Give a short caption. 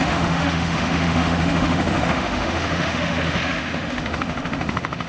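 Crop-spraying helicopter, a Bell 206 JetRanger-type with spray booms, its turbine and two-bladed rotor running steadily as it hovers low, sits near the ground and climbs away again.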